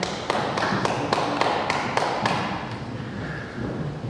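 A few people clapping in a hall, about three or four claps a second, dying away about two and a half seconds in.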